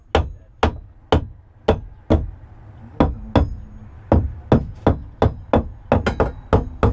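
Claw hammer striking the new metal frame rails of a motorhome's over-cab floor: sharp blows at an uneven pace of about two a second, with a quicker run of strikes about five and a half seconds in, some with a brief metallic ring.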